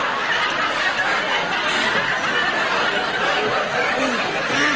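Studio audience laughing, a long unbroken wave of laughter.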